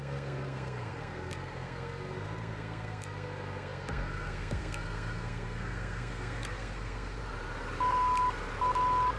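Motorcycle engine running at low road speed, its note rising and falling with the throttle, recorded on a GoPro Hero 2 whose audio carries scattered sharp crackles. Two short high beeps sound near the end.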